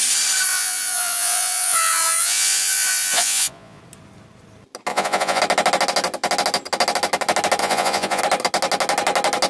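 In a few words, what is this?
angle grinder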